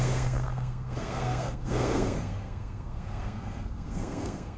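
A person breathing heavily close to the microphone, four or five separate breaths in and out, over a faint steady low hum.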